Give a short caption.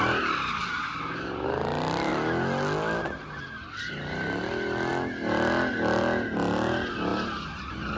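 Ford Mustang doing donuts: tyres squealing in repeated long swells while the engine revs up and down over and over.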